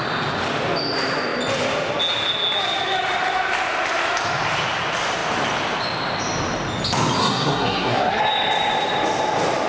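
Indoor volleyball rally on a sports-hall court: sharp hits of the ball, short squeaks of shoes on the floor, and players' voices and shouts in a reverberant hall. A louder hit and rising calls come about six and a half seconds in, as the point is won.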